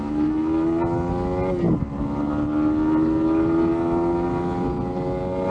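Yamaha MT-15 V2's 155 cc single-cylinder engine accelerating hard, its pitch climbing steadily. The pitch dips briefly about one and a half seconds in as the rider shifts up a gear, then climbs again.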